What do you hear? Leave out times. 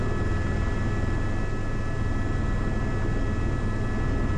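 Helicopter engine and rotor noise heard from inside the cabin with the side door open, loud and steady, with several high whining tones from the turbine over a low hum.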